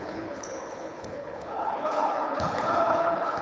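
Indoor futsal play in an echoing sports hall: a few sharp thumps of the ball being kicked and hitting the hard floor, brief squeaks of sneakers on the court, and indistinct shouting from players and onlookers, growing louder about one and a half seconds in.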